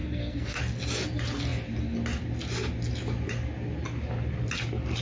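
A person eating pancit canton instant noodles: quiet, irregular slurps, chewing smacks and short clicks, about half a dozen in all, over a low steady hum.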